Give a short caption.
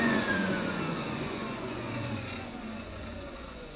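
Electrolux 170 upright vacuum cleaner's motor switched on.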